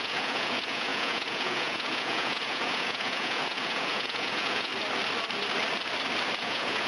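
Automatic through-hole component insertion machine running, a steady, dense clatter of rapid mechanical clicks.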